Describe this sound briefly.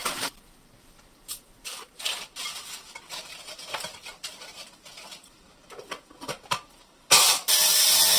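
Kitchen prep handling noises, small clicks and rustles of food and utensils, broken by an electric mini chopper grinding tortilla chips into crumbs. The chopper runs in short pulses.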